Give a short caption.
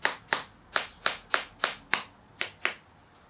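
A sand-casting mould being worked by hand: a small metal tool scraping moulding sand and tapping against the wooden flask in several bouts.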